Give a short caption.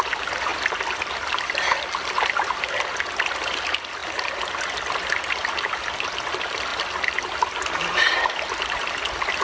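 Small mountain stream running steadily, a continuous trickling and splashing of water over rocks.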